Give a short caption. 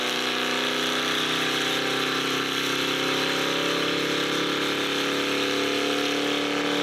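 Tuned Audi RS6 C8's twin-turbo 4.0-litre V8 under full load on a chassis dyno, loud throughout.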